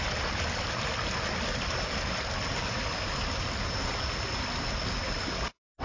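Water of a man-made stream rushing and splashing over rocks in a small cascade, steady, with a thin constant high tone above it. The sound drops out for a moment near the end.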